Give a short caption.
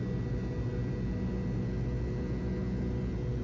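The MD-88's rear-mounted Pratt & Whitney JT8D turbofans, heard from inside the cabin, spooling up to takeoff power.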